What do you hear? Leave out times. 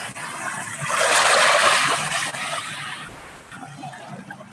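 A passage of a recorded sound-art piece played over a video call: a faint low murmur.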